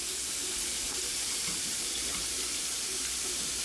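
Pork belly sizzling on a hot grill: a steady hiss with a few faint scattered pops.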